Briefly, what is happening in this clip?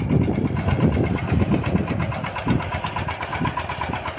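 VST Shakti power tiller's single-cylinder diesel engine running steadily under load while it pulls a seed planter through the soil.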